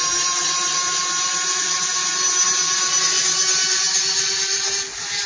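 A pair of LADO electric retract actuators whining steadily as their motors drive 1/5-scale Bf 109 undercarriage legs down, the whine dipping slightly about five seconds in.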